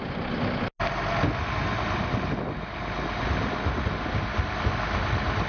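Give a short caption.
Cummins ISC 8.3-litre inline-six turbo diesel of a Ford L8000 dump truck idling steadily.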